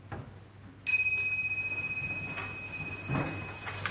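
A small bell struck once about a second in, ringing with one clear high tone that fades slowly over the next three seconds. A low knock sounds near the end.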